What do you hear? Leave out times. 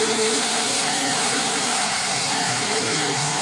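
A vintage Ford pickup's engine runs at high revs under full load as it drags a truck-pulling sled.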